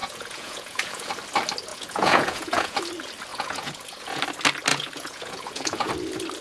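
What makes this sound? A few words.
pigeon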